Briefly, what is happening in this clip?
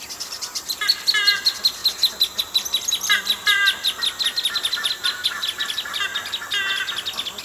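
Small birds calling.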